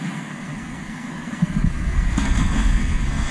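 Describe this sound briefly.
Wind rumbling on the microphone with the road noise of a moving vehicle.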